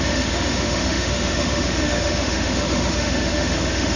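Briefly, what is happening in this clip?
A few sharp knocks.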